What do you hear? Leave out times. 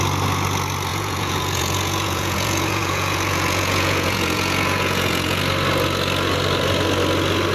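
Swaraj 855 FE tractor's three-cylinder diesel engine running steadily as it pulls a rotary tiller through a flooded, muddy paddy field.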